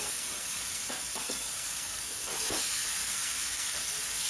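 Ham slices and shredded pork sizzling on a hot flat-top griddle, a steady frying hiss, with a few short taps as slices are laid down.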